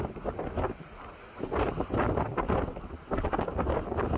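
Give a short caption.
Strong wind buffeting the microphone in loud, irregular gusts, over the noise of heavy surf breaking on a rock jetty.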